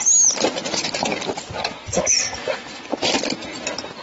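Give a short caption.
Footsteps and rustling in frosty grass and brush as a spaniel and handlers move about.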